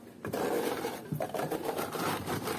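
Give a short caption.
Ice cubes clattering and scraping as a plastic bag is pushed into a styrofoam box of cube ice to scoop them up, with plastic rustling.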